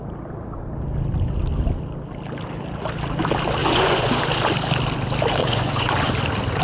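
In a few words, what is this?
surf water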